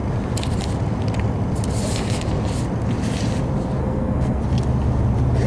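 Steady low rumble of wind on the microphone, with a few brief rustles and ticks from movement in the grass. A short rising chirp comes near the end.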